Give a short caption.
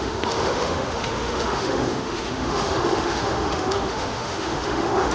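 Small river waves lapping and washing against a rocky, pebbly shore, a steady watery wash with a few light clicks scattered through.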